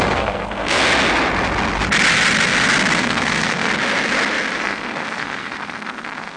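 Soundtrack explosion: a sudden loud blast of noise that surges again about half a second in, then a long hissing rumble that slowly dies away.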